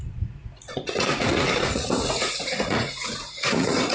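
Metal playpen frame tubes clattering and clinking against each other as a bundle of them is pulled out of a cardboard box, starting about a second in and loudest near the end.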